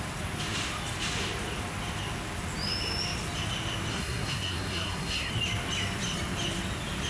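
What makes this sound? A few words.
bird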